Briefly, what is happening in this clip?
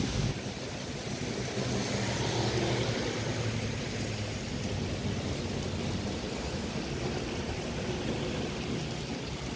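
Steady rain falling on a wet street, with traffic passing on the wet asphalt.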